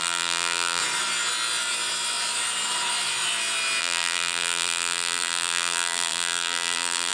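Electric circular saw running steadily under load, its blade cutting lengthwise through a stack of plywood panels: a continuous whine mixed with the noise of the blade in the wood.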